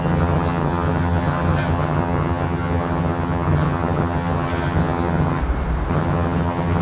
Lithuania, Vilnius, birds in citys cacophony
I just wonder how little birdies can live in this machine hell. Recorded at the centre of capital, amongst the pillars of operahouse
10 February 2011, 13:30